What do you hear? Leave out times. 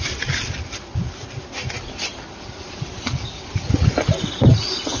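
Bumblebees buzzing around their disturbed nest as its nest box is wrapped in a plastic bin bag.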